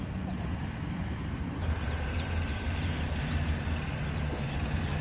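A low steady hum with small birds chirping in short, high, falling notes over it. The background changes about two seconds in.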